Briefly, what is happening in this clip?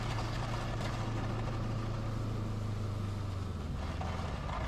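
Small vehicle engine running at a steady pitch while travelling across the ice, heard from on board.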